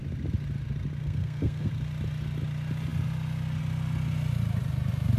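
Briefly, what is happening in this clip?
Honda 420cc single-cylinder ATV engine running as the four-wheeler drives across rough pasture toward the listener, growing steadily louder as it approaches.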